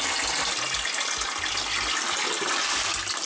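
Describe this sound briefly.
Water pouring steadily, aquarium water draining through a siphon hose into a bucket.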